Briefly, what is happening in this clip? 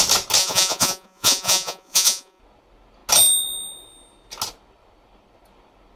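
Olympia Traveller De Luxe manual portable typewriter: keys struck in quick runs of clacks with short pauses between them.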